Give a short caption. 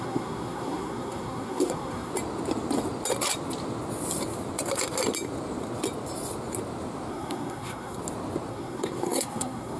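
Small metal cooking pot and its lid being handled.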